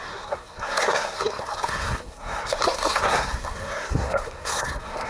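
Shallow water splashing and dripping as a bowfished carp is handled and lifted out of it, in small irregular splashes.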